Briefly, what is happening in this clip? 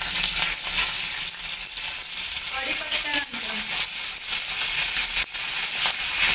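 Curry leaves frying in hot oil in a kadhai: a steady, dense sizzle with scattered sharp pops.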